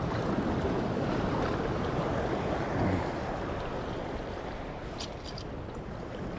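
Sea waves washing against a rocky shore, with wind on the microphone, swelling to its loudest about three seconds in. A few light clicks follow near the end.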